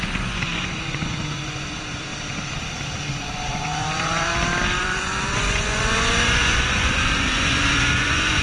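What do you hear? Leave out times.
Kawasaki Z750's inline-four engine under way.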